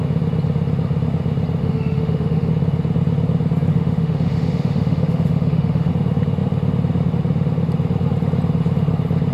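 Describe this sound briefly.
First-generation diesel multiple unit's underfloor diesel engines idling, a steady, even throb.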